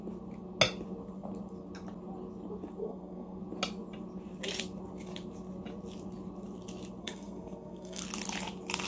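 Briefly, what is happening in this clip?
Close-miked eating of lettuce wraps: crisp lettuce crunching, biting and wet chewing, with many short mouth clicks.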